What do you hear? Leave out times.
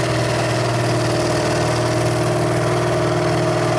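Massey Ferguson 1150's Perkins V8 diesel running hard at a steady pitch, pulling a weight-transfer sled.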